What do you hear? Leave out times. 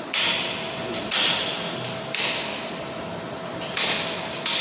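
Circuit breakers in an electrical panel being switched by hand.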